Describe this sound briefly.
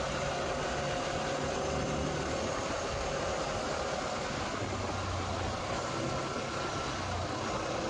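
ATV (quad bike) engines running, the pitch climbing and easing off as the throttle is opened and closed.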